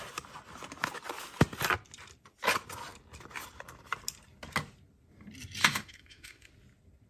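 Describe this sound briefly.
Thin plastic wrapping crinkling and rustling in bursts as small die-cast toy ambulances are unwrapped and handled, with scattered sharp clicks and taps of the metal-and-plastic toys.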